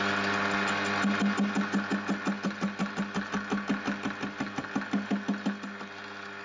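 Small metal lathe turning a large home-cast aluminium billet slowly at about 300 RPM, with a steady motor and gear hum. The cutting tool knocks rhythmically at about five times a second, once per turn of the rough, out-of-round casting, and the knocking stops about five and a half seconds in, leaving the hum.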